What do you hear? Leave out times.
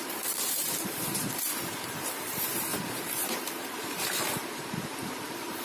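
Unpacking a plastic toy kitchen set from its cardboard box: crinkling plastic bags and cardboard.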